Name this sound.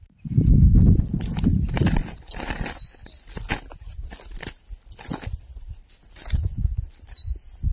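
wind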